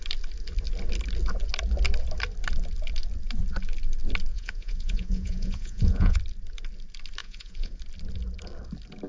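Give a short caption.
Underwater and near-surface water sounds in shallow sea: a low rumble of moving water, with many scattered clicks and crackles.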